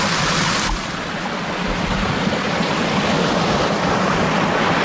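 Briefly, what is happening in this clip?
Mountain stream water rushing, a steady loud hiss.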